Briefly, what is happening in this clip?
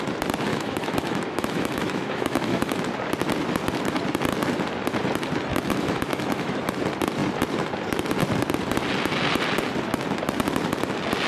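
Fireworks display: aerial shells bursting overhead in a dense, continuous barrage of bangs and crackles.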